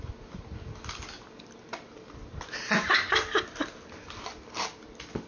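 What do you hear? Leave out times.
Cardboard booster display box and its foil booster packs being handled and opened: faint rustling.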